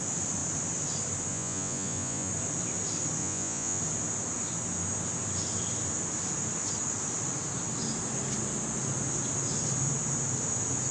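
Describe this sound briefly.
A steady, high-pitched chorus of insects trilling without a break, with a few faint clicks over it.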